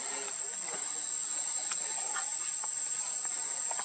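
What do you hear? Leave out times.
Insect chorus ringing steadily at one high pitch, with faint scattered clicks and rustles.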